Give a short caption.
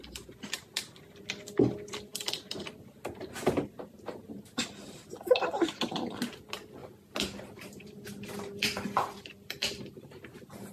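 Hands working over the top of an engine.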